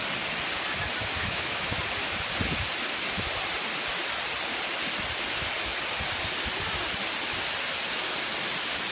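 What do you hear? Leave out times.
Waterfall pouring over rock into a pool: a steady, unbroken rush of falling water.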